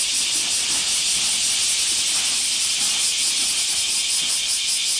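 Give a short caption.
Loud, steady high-pitched shrill hiss with a fast flutter, over a faint low rumble of freight trains in the rail yard.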